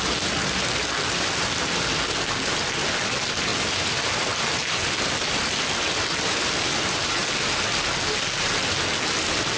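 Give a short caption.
Steady heavy rain pouring on tree leaves and a terrace, a dense even hiss of drops.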